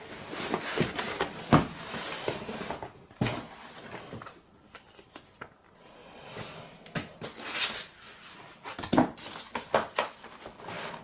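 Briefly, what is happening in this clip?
A cardboard box being handled and opened by hand.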